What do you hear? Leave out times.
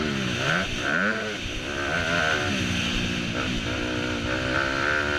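Motocross dirt bike engine heard from on the bike, revving up and down again and again as the throttle is opened and closed.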